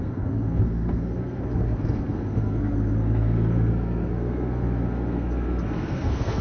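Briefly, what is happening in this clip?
BMW F10 520d's four-cylinder diesel engine heard from inside the cabin while driving.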